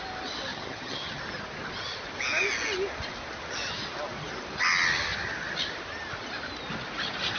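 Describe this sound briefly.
A flock of gulls calling over and over.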